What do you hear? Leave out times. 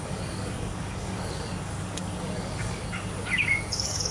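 Wild birds calling in short sharp chirps and trills, coming in scattered clusters, with an insect's steady high ticking behind them.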